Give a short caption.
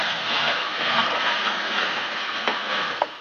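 Chicken pieces sizzling in hot oil in a non-stick wok while being stirred with a wooden spatula.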